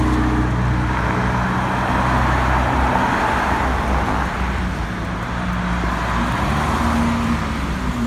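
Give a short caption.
Road traffic on a busy multi-lane street: car engines humming and tyre noise swelling and fading as vehicles pass, several times over. Now and then an engine's pitch rises as a vehicle pulls away.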